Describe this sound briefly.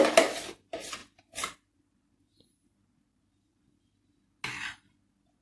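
A spoon scraping and knocking against a plastic bowl and dish as whipped cream is spooned out, in short scattered bursts.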